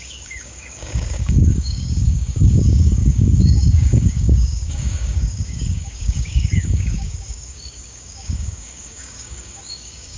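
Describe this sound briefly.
Steady high insect trilling with scattered short bird chirps.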